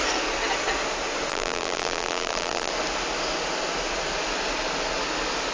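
A car on the move: steady engine and road noise at an even level.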